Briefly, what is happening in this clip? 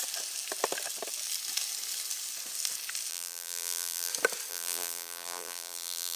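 Sausages frying in oil in a pan over a campfire.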